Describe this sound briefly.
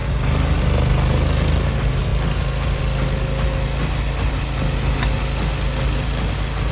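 Small engine of a tracked mini skid steer running steadily, a constant low drone, as the loader digs its bucket into a gravel pile and lifts a full load.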